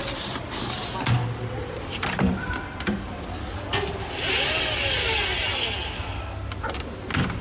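Front-loading washing machine's porthole door being handled: a sharp clunk as it is opened about half a second in, a few lighter clicks, a soft rustling hiss midway, then a loud thud as the door is shut near the end.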